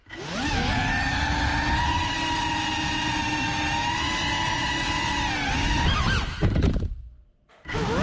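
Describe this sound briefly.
Brushless motors and propellers of a ducted 3.5-inch FPV cinewhoop, a high whine whose pitch rises and falls with the throttle.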